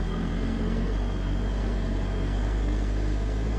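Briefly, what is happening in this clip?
New Holland B95 backhoe loader's diesel engine running steadily under load while the front bucket pushes dirt.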